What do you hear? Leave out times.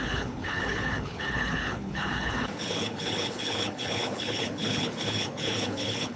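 Machine tool cutting a steel compressor crankshaft.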